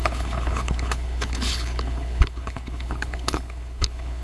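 Handling noise of a camera being turned around and repositioned: scattered light clicks and rubbing, with a sharp knock about two and a half seconds in and another about four seconds in, over a steady low hum.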